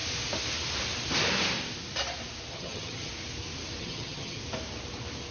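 Shredded potatoes being stirred through a large pot of boiling water with a long metal spatula: a steady bubbling hiss over a constant low rumble, with a swishing surge about one and a half seconds in and the spatula knocking the pot a few times, sharpest about two seconds in.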